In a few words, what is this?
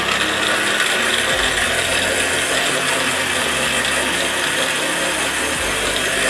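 blender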